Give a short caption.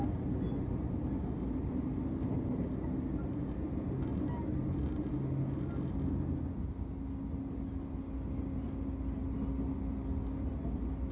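Electric train running, heard from inside the carriage: the hum of its Toshiba permanent-magnet synchronous traction motors and inverter over steady wheel-and-rail noise.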